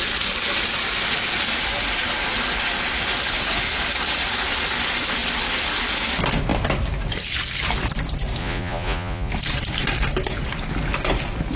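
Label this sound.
water splashing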